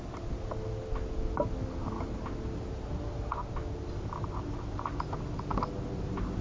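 Light, irregular clicks and scrapes from a soldering iron tip being worked in a brass-wool tip cleaner, over a steady low hum.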